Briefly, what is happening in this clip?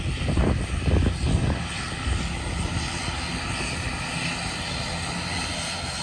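The two Pratt & Whitney PW127M turboprop engines of an ATR 72-600 running as the airliner taxis past.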